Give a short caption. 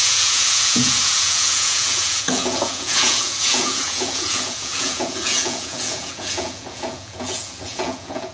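Water poured into a hot steel kadai of fried turnip and spices.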